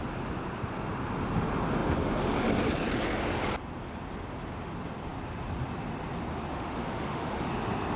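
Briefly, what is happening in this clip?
City street traffic: buses and cars running past.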